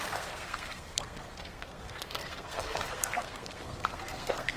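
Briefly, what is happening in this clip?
Ocean surf.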